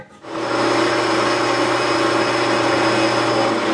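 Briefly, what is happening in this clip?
Drill press boring into a wooden beam with a Forstner bit.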